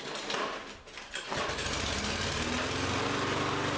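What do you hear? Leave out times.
Lawn-Boy push mower's small engine pull-started.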